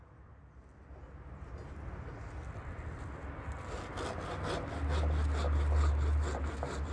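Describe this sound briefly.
Hand saw cutting through a woody tree branch just below an air layer, to free the rooted layer from the tree.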